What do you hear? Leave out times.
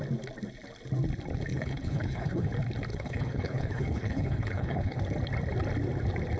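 Underwater sound of a diver breathing through a hose-fed regulator from a BLU3 Nomad surface compressor: rushing breaths and gurgling exhaled bubbles. The sound changes abruptly several times.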